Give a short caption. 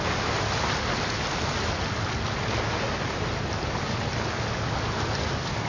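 Large motor yacht passing at cruising speed.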